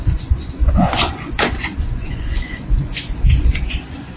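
Handling noises from opening a LEGO minifigure bag: plastic packaging crinkling, with small clicks and taps from the plastic parts, irregular and fairly faint.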